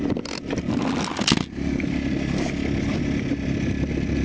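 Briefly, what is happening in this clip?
Camera being handled.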